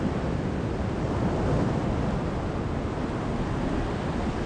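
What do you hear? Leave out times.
Ocean surf.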